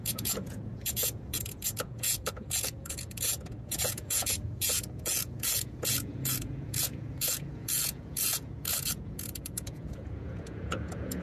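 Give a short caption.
Hand ratchet being worked back and forth on a fastener at the carburetor.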